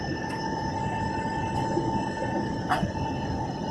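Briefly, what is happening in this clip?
Jet airliner cabin noise in the climb after takeoff.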